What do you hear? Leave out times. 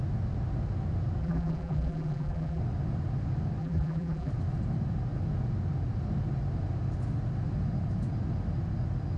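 Steady low rumble of an Airbus A380 flight deck in flight, descending on approach: airframe and air-conditioning noise, with no change in level.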